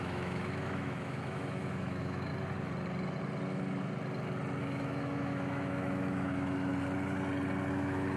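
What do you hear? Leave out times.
Toro 22-inch Recycler all-wheel-drive lawn mower running steadily while mowing grass, its engine holding an even pitch.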